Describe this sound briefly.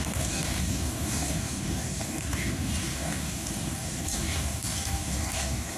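Steady low rumble of wind on the microphone over water trickling into a slotted curb drain.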